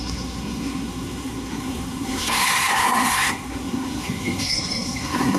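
Kitchen-towel rewinding machine running with a steady low hum, with a loud burst of hissing about two seconds in that lasts about a second.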